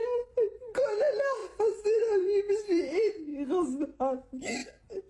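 A woman talking in a high, wavering voice that slides up and down in pitch, with whimpering, close to crying.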